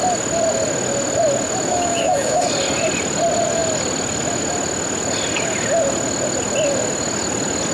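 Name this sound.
animal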